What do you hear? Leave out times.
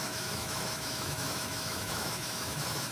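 LEGO model steam engine running on vacuum suction through a hose: a steady rushing hiss of air drawn through the engine, with a faint steady whine.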